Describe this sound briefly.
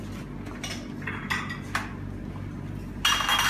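A few scattered clinks of utensils against dishes or metal bowls.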